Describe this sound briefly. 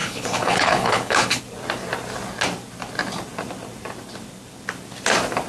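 A cat batting a ball around inside the plastic tube of a Catit Senses Super Roller Circuit track: irregular clicks and rattles of the ball and paws knocking on the plastic.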